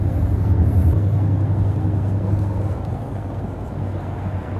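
A low, steady hum with no distinct events, a little stronger in the first second or so.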